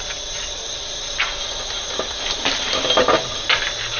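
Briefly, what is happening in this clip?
Scattered clicks and short scrapes of a baker's long rod against the hot pebble bed of a sangak oven, over a steady hiss.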